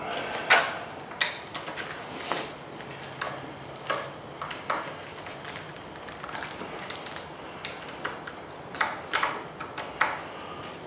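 Irregular small metallic clicks, taps and short scrapes as hands handle an exhaust silencer's metal end cap and its screws while a power-tip insert is fitted.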